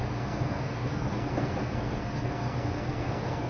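Mizushima Rinkai Railway MRT300-series diesel railcar running along the line, heard from the cab. A steady low drone of its diesel engine and running gear with no breaks.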